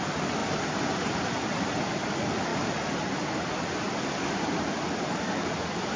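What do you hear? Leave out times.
The Sapta Koshi River in flood at danger level, its turbulent floodwater rushing past the barrage with a steady, unbroken rush.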